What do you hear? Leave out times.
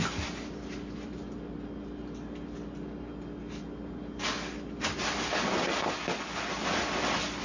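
Plastic air-pillow packing (bubble wrap) crinkling, crackling and popping as a dog bites and tugs at it.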